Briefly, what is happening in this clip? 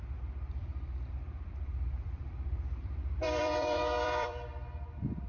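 Low diesel rumble of a Loram rail grinder on the track.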